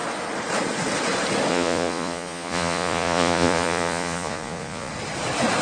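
Ocean surf breaking and washing up a beach, a steady rush that swells and eases a few times.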